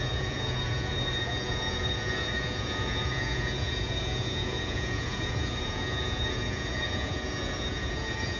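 Biesse Rover CNC machining centre running: a steady high-pitched whine with a low hum beneath it.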